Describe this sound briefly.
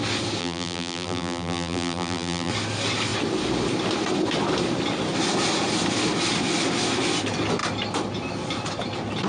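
Scrubbing and rubbing on the boat's cabin surfaces, a steady rough scrape, with occasional sharp knocks of wood and gear being moved.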